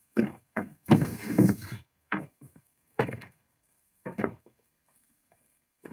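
Knocks and footfalls on a boat's deck and carpeted cabin steps, with a longer scraping slide about a second in as the cabin door is opened.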